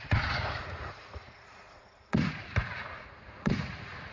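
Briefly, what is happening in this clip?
Aerial firework shells bursting.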